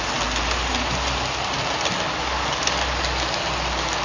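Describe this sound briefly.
HO-scale model train of passenger cars rolling along the track: a steady low rumble of small metal wheels on rail.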